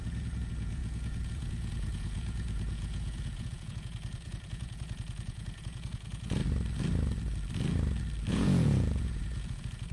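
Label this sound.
motorcycle engine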